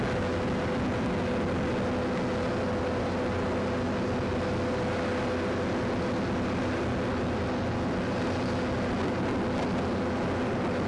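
Jet engines of a Boeing 747-200 running on the runway ahead of takeoff: a loud, steady rumble with an even droning tone through it.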